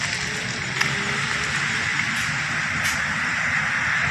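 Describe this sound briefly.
Steady rush of clean water running down the street and along the curb, spilling from a leaking municipal water pump, with a low rumble underneath.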